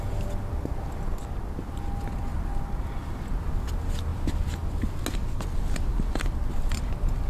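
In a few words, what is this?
tree-stand platform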